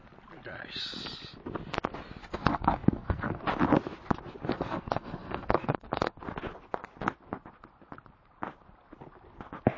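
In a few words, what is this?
water splashing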